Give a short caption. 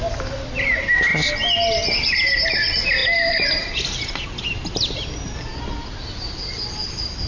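Several birds chirping and calling.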